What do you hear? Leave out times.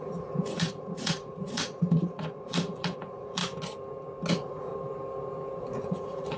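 Chef's knife chopping onion, zucchini and carrot on a plastic cutting board.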